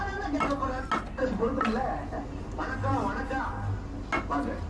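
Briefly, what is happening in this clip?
A large knife blade being driven into green bamboo with a wooden block to split it: about eight sharp knocks at irregular intervals.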